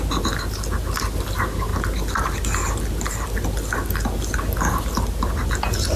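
Maltese dog licking its emptied food bowl clean: a faint string of small, irregular licking clicks and smacks against the bowl.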